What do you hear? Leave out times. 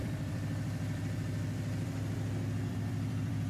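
The 1985 Ford F-150's Ford Racing crate engine idling steadily, with a deep, even hum.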